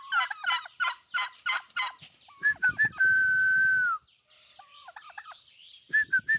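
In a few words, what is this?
turkey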